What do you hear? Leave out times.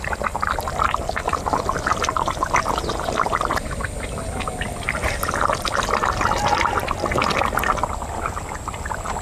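Thick fish-and-taro curry bubbling in a metal karai, a dense run of small pops and splutters as it simmers.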